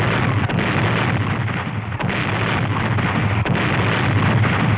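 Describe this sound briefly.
Battle soundtrack of a mortar barrage: dense, continuous explosions and gunfire, with several short falling whistles of incoming rounds.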